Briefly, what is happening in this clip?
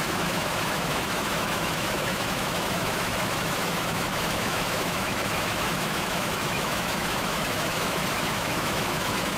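Water of a small stepped cascade tumbling over rock ledges and splashing down through the rocks below: a steady, even rush with no breaks.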